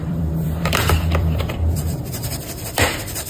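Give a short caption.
Plastic mesh sieve shaken and knocked over a mixing bowl to sift baking powder into flour: faint rustling with a few light knocks.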